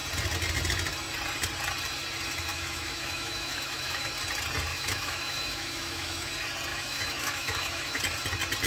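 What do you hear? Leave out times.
Electric hand mixer switched on and running steadily, its beaters clicking and rattling against a stainless steel bowl as it whips eggs and sugar until the mixture turns pale.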